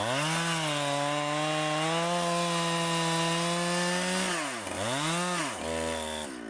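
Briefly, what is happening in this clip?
Chainsaw idling.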